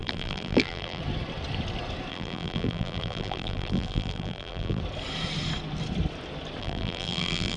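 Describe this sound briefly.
Sea water lapping and splashing against a small motorboat's hull.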